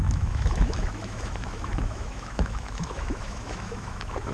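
Kayak paddle strokes in calm river water: the blades dipping and splashing, with scattered drips and light knocks. A low rumble under it eases after about a second.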